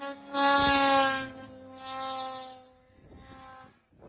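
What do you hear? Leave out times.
Snowmobile engines revving hard at a high, steady pitch as sleds plough through deep powder.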